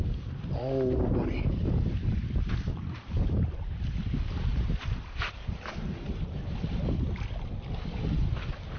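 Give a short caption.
Wind buffeting the microphone, a loud, uneven rumble, with scattered short knocks and rustles of handling.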